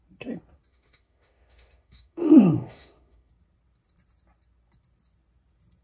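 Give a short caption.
Scattered light clicks and ticks of small parts and tools being handled on a reel-to-reel tape recorder's mechanism.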